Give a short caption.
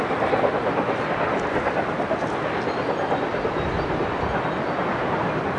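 SBB B 3/4 steam locomotive working uphill with a train, its exhaust beating in rapid chuffs over the rumble of the coaches.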